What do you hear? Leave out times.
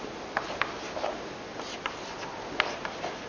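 Chalk writing on a chalkboard: faint, irregular taps and short scratches as lines and letters are drawn.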